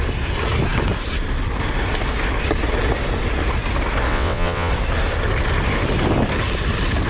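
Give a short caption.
Yeti SB150 enduro mountain bike descending a dirt trail at speed: tyres rolling on dirt and stones, with the bike clattering over bumps and heavy wind on the microphone.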